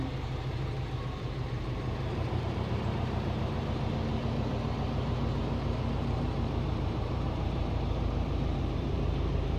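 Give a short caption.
2005 Subaru WRX STi's turbocharged 2.5-litre flat-four boxer engine idling steadily.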